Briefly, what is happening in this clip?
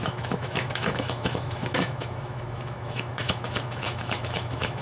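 Tarot deck being shuffled by hand.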